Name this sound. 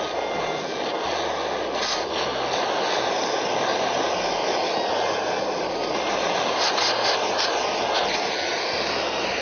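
gas torch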